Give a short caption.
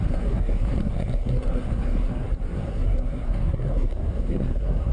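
Steady low rumble of a 2006 Ford F-150 driving on a dirt road, heard from inside the cab: engine and tyre noise together.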